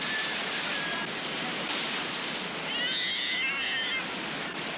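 Heavy surf breaking and washing steadily. About three seconds in, a girl wails in distress for about a second.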